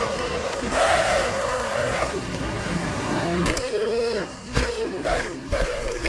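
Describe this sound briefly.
Racing quadcopter's Cobra 2206 2100kv brushless motors spinning 5x4.5 bullnose props on a 4S battery, heard from the onboard camera.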